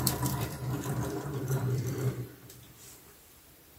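A 1/50-scale diecast Mercedes-Benz Arocs tractor unit and multi-axle Nooteboom ballast trailer model pushed by hand across a wooden tabletop, its many small wheels rolling with a low rumble and light clicks for about two and a half seconds before it fades.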